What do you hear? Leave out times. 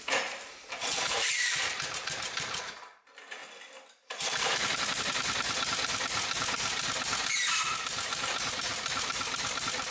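A 5 hp Briggs & Stratton single-cylinder engine on a minibike.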